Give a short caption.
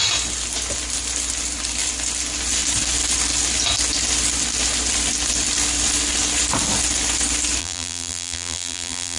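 Tofu and ground-beef patties sizzling steadily in oil in a nonstick frying pan, with a few sharp knocks of the spoon and spatula against the pan as the mixture is spooned in and pressed flat.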